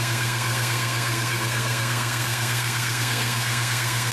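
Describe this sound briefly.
Steady low mechanical hum, unchanging throughout.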